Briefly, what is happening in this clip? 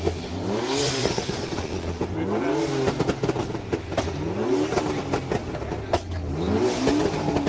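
A car engine revved again and again.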